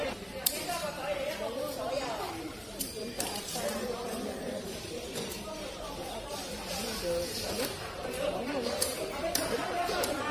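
People talking in the background, voices overlapping, with a few sharp clicks: one near the start and two near the end.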